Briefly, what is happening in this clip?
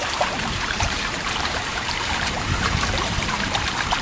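Heavy thunderstorm rain falling steadily, with dense pattering and running, trickling water.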